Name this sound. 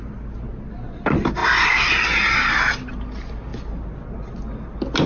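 hand plane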